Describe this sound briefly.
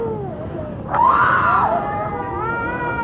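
Distant raised human voices: long, drawn-out shouted cries that rise and fall in pitch.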